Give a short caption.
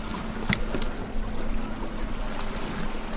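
Fishing boat's engine running steadily, with a few sharp knocks.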